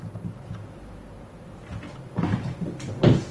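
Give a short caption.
A cat's paws thumping on a wooden floor as it runs and leaps: a few separate knocks.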